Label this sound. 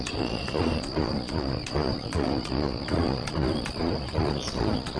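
fire torch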